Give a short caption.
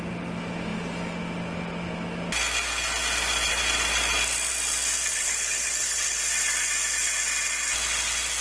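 Narrow-belt sander running and sanding a wooden tool handle, a steady machine whir with a gritty grind.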